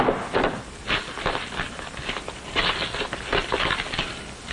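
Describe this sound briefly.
Kitchen handling sounds: cartons and tins knocked and set down on a counter, and dry grains, rice by the narration, poured from a carton into a pan with a rattling hiss.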